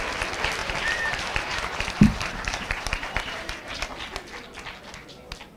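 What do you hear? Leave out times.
Audience applauding.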